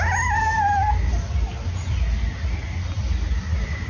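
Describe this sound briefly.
Young puppies whimpering.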